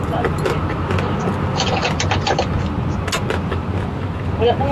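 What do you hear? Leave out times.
Eating sounds: light clicks and taps of wooden chopsticks against a bowl.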